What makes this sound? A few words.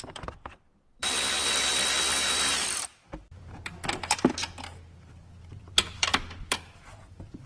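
cordless ratchet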